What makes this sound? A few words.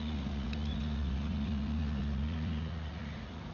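golf drive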